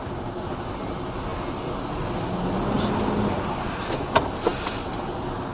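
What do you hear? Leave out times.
A tipper lorry's diesel engine running steadily, heard from inside the cab as the lorry shunts slowly round a tight turn. A few sharp clicks and knocks sound over it.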